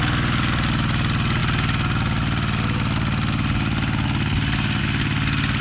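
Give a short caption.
Kubota RT120 walk-behind tractor's single-cylinder diesel engine running steadily, growing fainter as the tractor moves off across the field.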